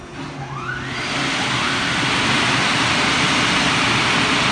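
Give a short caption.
Car wash machinery hums steadily.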